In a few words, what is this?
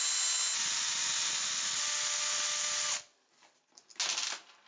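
cordless drill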